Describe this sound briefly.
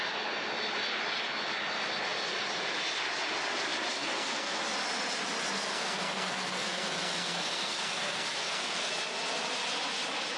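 Boeing C-17 Globemaster III's four Pratt & Whitney F117 turbofans on landing approach, passing low overhead.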